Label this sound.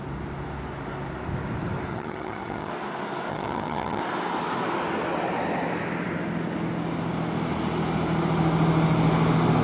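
truck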